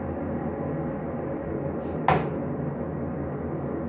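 A single sharp hard knock about two seconds in, over a steady low hum.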